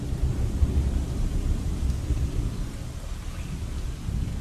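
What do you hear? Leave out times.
Thunderstorm.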